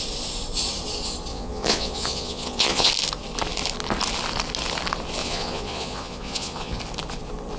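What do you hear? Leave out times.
Blocks of dyed gym chalk (magnesium carbonate) crushed and crumbled by hand.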